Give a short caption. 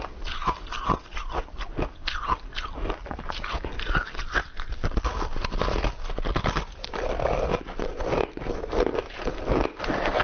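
A person biting into and chewing powder-coated chunks of frozen ice: a dense, rapid crackle of crunches.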